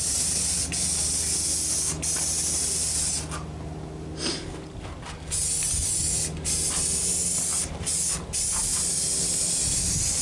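Aerosol can of spray paint hissing in a run of short bursts, each one to two seconds long, with a pause of about two seconds about three and a half seconds in, as a thin coat of satin paint goes onto the bench slats.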